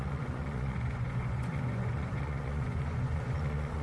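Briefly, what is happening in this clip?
Hot air rework gun's blower running steadily, a constant hum.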